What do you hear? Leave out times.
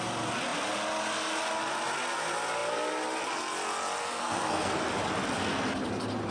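Two drag cars' engines running loud at the starting line.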